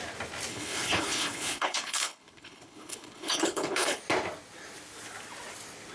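Metal tool clinking and scraping against a bathtub faucet's valve stem and trim, in two clusters of sharp clinks with a short ring, about one and a half seconds in and again about three and a half seconds in, then quieter handling.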